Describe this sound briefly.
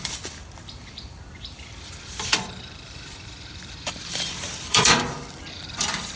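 Black metal curbside mailbox being opened and closed: scattered knocks and rattles.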